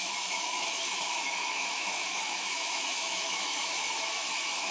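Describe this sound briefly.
Sawmill machinery running with a steady, unbroken mechanical whir.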